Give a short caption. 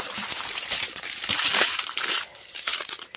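Small clear plastic bags of square diamond-painting drills crinkling as they are handled and sorted.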